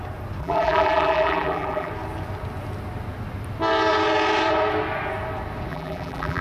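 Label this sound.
train horn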